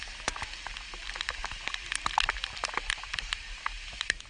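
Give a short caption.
Heavy rain falling steadily, with irregular sharp taps of drops landing close to the microphone.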